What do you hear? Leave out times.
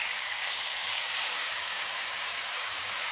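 Yogurt-marinated chicken sizzling loudly in hot oil and butter as it is tipped into the pan.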